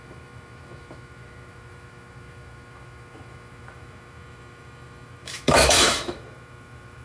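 A low steady hum, then about five and a half seconds in one short, loud clatter lasting under a second: a frozen homemade popsicle dropping onto dishes and breaking apart.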